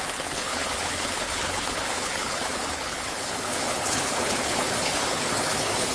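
Heavy rain falling steadily as an even hiss, a little louder about three and a half seconds in.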